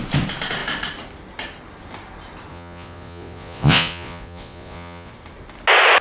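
Soft rustling, then a single sharp click as a TV remote is pressed. About two seconds later an old CRT television bursts into a short loud hiss of static, and a newscaster's voice starts through the set's small speaker near the end.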